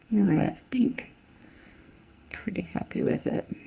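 A woman muttering softly under her breath: two short utterances, then a longer phrase near the end.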